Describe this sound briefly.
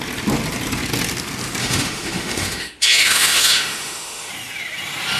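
Power-tool noise from metalwork on a steel frame.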